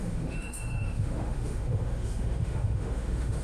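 A steady low rumble over a loud, even background noise, with a brief thin high whine about half a second in.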